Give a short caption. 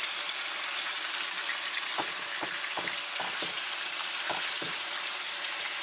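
Chunks of deer meat sizzling as they sear in hot oil in a large frying pan, with a few light knocks scattered through.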